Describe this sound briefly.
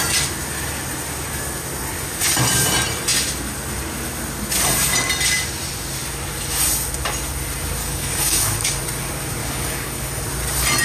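CNC laser cutting machine cutting a patterned steel door panel.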